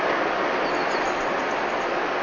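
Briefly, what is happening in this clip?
A convoy of four coupled SBB Re 460 electric locomotives running light, heard as a steady rushing train noise that changes little as they move along.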